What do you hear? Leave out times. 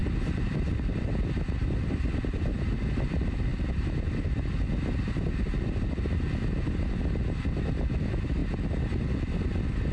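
Liquid boiling hard in a glass-lidded pan of shrimp: a loud, steady bubbling.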